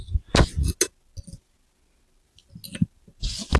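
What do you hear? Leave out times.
A silicone spatula scraping and tapping against a metal baking pan and a wire cooling rack as baked pizza pockets are lifted off parchment paper and set down. The sound is a string of short clicks, scrapes and knocks.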